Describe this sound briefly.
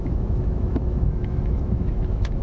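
Wind rumbling on the microphone.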